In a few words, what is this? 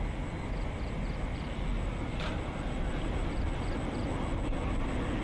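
road traffic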